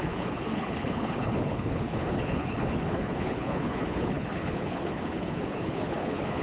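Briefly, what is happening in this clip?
Steady rumble of an Airbus A380's jet engines as the airliner comes in to land.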